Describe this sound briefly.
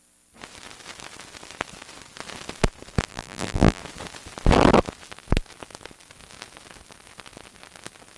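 Hiss and crackle of an old film soundtrack running over the countdown leader.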